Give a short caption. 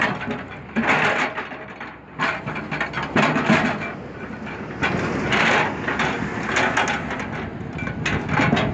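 Hyundai crawler excavator at work: its diesel engine running under load, with repeated surges of noise as the bucket scrapes up soil and dumps it into a tipper truck.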